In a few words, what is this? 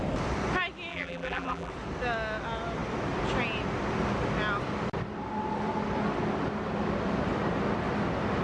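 street traffic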